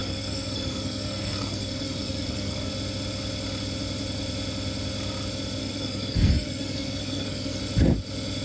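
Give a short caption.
Cowells watchmakers lathe running steadily with a hand graver held against the spinning work, taking a test cut on the new tool rest.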